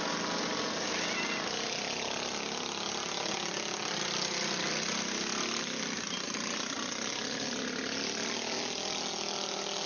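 Several minibike engines running hard at once in a dirt-track race, their overlapping pitches rising and falling as the bikes pass.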